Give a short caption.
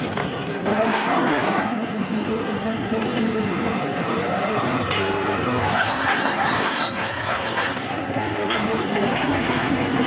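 Tracked excavator's diesel engine running steadily under hydraulic load, with broken wood and demolition rubble clattering and crunching as the bucket grabs and dumps it.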